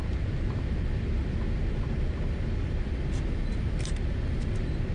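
Steady low rumble of Boeing 787-8 cabin noise on approach, engine and airflow noise from the GE GEnx turbofans heard inside the cabin at a window seat over the wing. A few sharp clicks come through about three to five seconds in.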